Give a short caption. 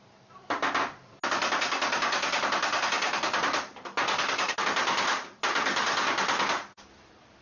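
Rapid hammering on the sheet-metal trunk lid of a 2013–2014 Nissan Sentra during dent repair: long runs of quick metal-on-metal blows, with a few single strikes and short runs between.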